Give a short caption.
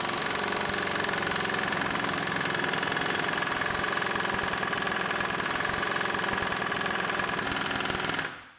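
Pneumatic impact wrench hammering continuously through a weighted Ingersoll Rand power socket on a torque-test dyno, a rapid, even rattle of blows with a steady high whine from the air motor.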